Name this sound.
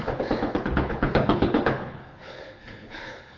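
door knocking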